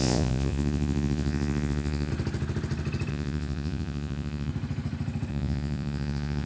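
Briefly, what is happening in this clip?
Yamaha Byson (FZ16) single-cylinder engine breathing through a Nimota CK9 aftermarket muffler.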